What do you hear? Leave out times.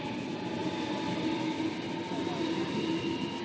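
Sydney Trains Waratah double-deck electric train departing and running past close by, with its traction motor whine rising in pitch as it accelerates, along with wheel and rail noise.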